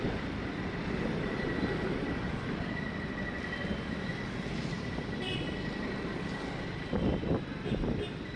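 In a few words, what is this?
traffic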